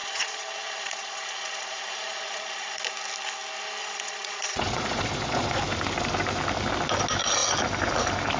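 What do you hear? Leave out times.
Earthenware hot pot of mushrooms and vegetables boiling in broth: irregular ticking, popping and sizzling of the bubbling liquid, with a few louder knocks of the pot.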